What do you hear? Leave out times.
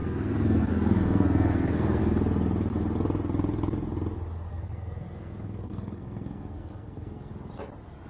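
Motor scooter engine idling steadily.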